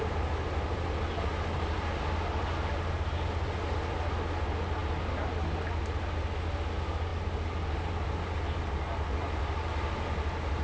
山豬溝, Hsiao Liouciou Island - Waves and tides
Waves and tides
Zoom H2n MS +XY
Pingtung County, Taiwan, November 2014